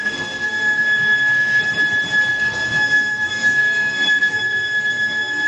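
Induction heating coils of a billet reheating furnace giving off a steady high-pitched electrical whine, over the rough background noise of the running line.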